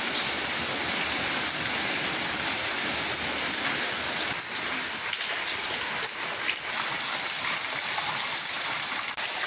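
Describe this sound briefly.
Steady rain falling on leafy shrubs, an even hiss of drops throughout.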